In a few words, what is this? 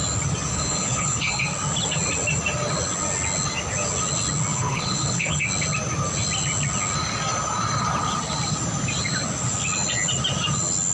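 insects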